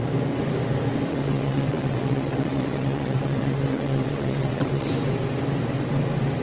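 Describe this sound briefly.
Steady hum of an electric fan running throughout. A few faint scrapes and ticks of a knife against a plastic cutting board are heard as fat is trimmed off a beef roast.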